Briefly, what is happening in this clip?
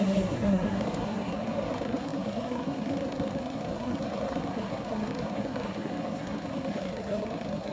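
Mallet 030+030 steam tank locomotive n° 403 hauling its train, heard from a distance as a steady rumble, with a low hum that comes and goes.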